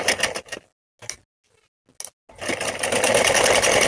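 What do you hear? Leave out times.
Sewing machine stitching a line of seam.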